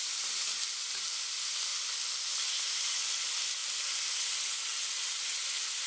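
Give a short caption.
Streaky bacon rashers sizzling steadily in a hot frying pan.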